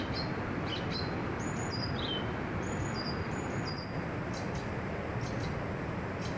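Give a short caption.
Many small birds chirping in short, high notes over the steady rush of a rocky river.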